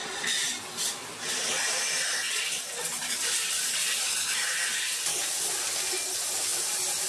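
Shower turned on with a single-lever valve: the water starts suddenly and runs in a steady spray.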